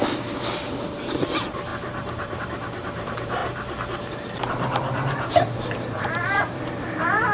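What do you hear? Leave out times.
A dog in labour panting.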